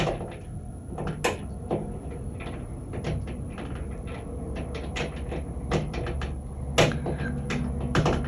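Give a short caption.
A wall light switch clicking on and off over and over as a cockatoo flips it with its beak, in irregular runs of quick clicks with short pauses, a few clicks louder than the rest.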